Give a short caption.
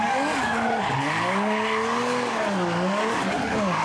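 Drift cars sliding on tarmac: engines revving hard up and down over a continuous screech of spinning, sliding tyres.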